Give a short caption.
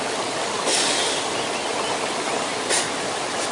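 Mountain stream running over rocks, a steady rushing.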